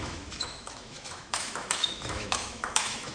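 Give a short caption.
Table tennis rally.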